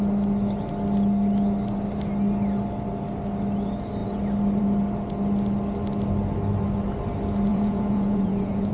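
Towboat's engine running steadily at low speed with a strong even hum that swells and eases slightly, while it pushes a 40 ft Sea Ray lashed alongside in a side tow.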